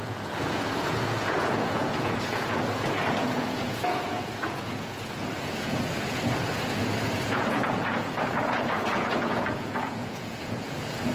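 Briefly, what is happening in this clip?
Board stacking machinery running: chain conveyors and the stacker clattering, with irregular knocks of wooden boards over a steady rumble.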